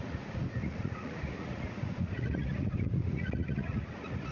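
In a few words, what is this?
birds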